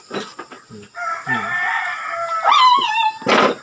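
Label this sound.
rooster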